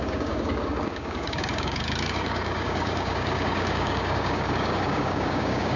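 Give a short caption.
Massey Ferguson 35 tractor's three-cylinder, water-cooled diesel engine running while the tractor stands still.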